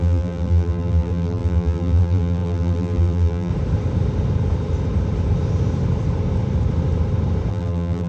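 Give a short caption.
Steady low rumble of road traffic, with no distinct passes or sudden events.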